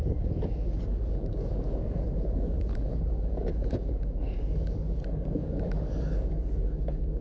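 Motorboat underway: a steady low engine rumble mixed with loud wind buffeting on the microphone, with a few sharp knocks.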